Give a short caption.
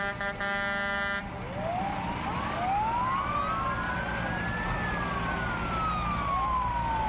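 Emergency vehicle sirens wailing, rising and falling and overlapping one another.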